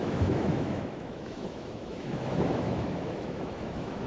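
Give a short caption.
Wind buffeting the microphone over a choppy sea.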